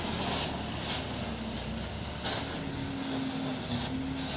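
Diesel engine of a sand-loaded Hino Dutro truck running smoothly with a steady hum as the truck drives off on a dirt road, with a few sharp clicks along the way.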